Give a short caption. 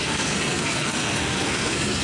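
Intermodal freight train's double-stack well cars rolling past at steady speed: continuous rumble and clatter of steel wheels on the rails.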